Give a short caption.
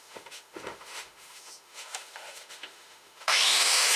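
Handling knocks at the workbench.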